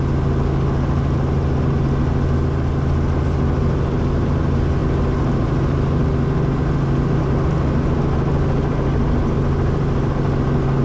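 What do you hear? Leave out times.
Light helicopter's engine and rotor running steadily, heard from inside the cabin: a constant loud drone with a strong low hum.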